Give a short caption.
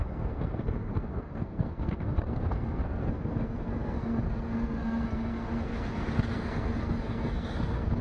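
DR1A diesel multiple unit running along the line, heard through an open carriage window: a steady engine hum over loud wheel-and-rail noise, with a few knocks from the track.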